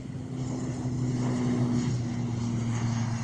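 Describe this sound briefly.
Twin-turboprop airliner's engines at takeoff power on the takeoff roll.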